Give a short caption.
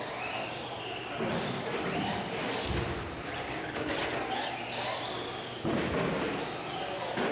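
Several Traxxas Slash electric RC short-course trucks racing, their motors and gears whining and gliding up and down in pitch as they speed up and slow down. A few sharp knocks are heard.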